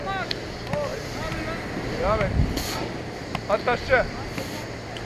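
Short, faint shouts from players across the court, several times, over a steady wind noise on the microphone.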